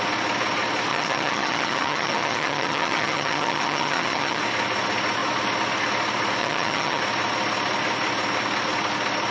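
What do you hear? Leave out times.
Ready-mix concrete truck's diesel engine running steadily.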